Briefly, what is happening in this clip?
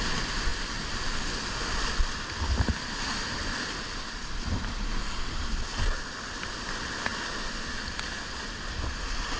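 River rapids rushing, a loud, steady wash of churning whitewater, with low, uneven buffeting on the microphone.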